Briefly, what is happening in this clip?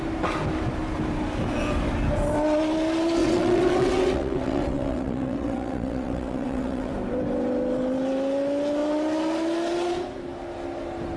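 Lamborghini Gallardo Superleggera's V10 with an aftermarket LOC exhaust, heard from a car following behind, accelerating in three long pulls, its pitch rising slowly in each and dropping back between them.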